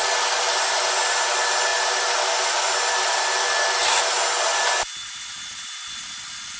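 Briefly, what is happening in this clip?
Steady air hiss from spray-painting equipment.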